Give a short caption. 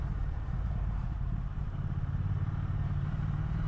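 Triumph Thruxton R's 1200 cc parallel-twin engine running steadily at low revs as the motorcycle rides at town speed, heard from a camera mounted on the bike.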